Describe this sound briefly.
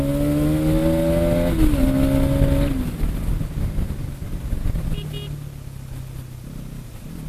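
Bajaj Pulsar NS200's single-cylinder engine accelerating hard through the gears.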